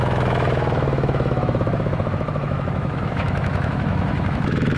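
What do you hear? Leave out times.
Single-cylinder diesel engines of Kubota two-wheel walking tractors running under load as they drag trailers of rice through mud. The engine note changes abruptly a few times.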